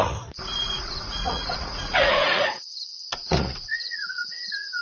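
A sung phrase ends at the start. Then comes bus noise, a vehicle running with short repeated high beeps. From about three seconds in there is a steady, high insect-like chirring, with a falling whistled tone over it near the end.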